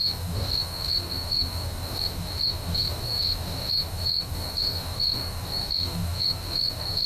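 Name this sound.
cricket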